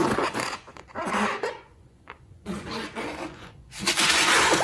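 Hands rubbing and squeezing a long latex balloon: short bursts of rubbing, then a louder stretch of handling from about three and a half seconds in, with a sharp knock near the end.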